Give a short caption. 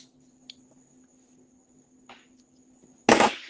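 A man smoking close to a phone's microphone: a few faint soft puffs as he draws on a lit hand-rolled smoke.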